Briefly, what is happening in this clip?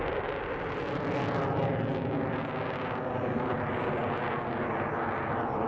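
Twin turbofan engines of a CF-18 Hornet fighter jet, loud and continuous as it flies a display pass.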